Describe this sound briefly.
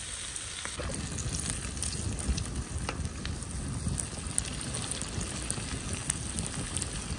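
Breaded meat cutlets deep-frying in hot oil in a wide pan, sizzling steadily.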